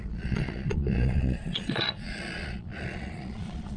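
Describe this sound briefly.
Irregular metal clicks and knocks from a socket wrench, bolts and parts as a tractor's PTO stub shaft is unbolted and pulled out of its housing, over a low rumble.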